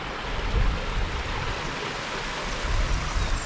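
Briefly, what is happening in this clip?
Mountain stream running over rocks, a steady rushing hiss, with a low rumble underneath.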